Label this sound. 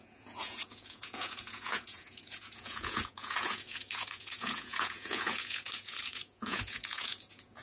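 plastic wrapping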